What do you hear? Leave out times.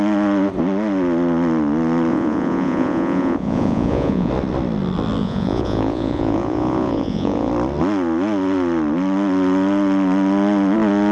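Motocross bike engine running hard on a track lap, its revs climbing and dropping over and over as the rider accelerates, shifts and backs off for corners.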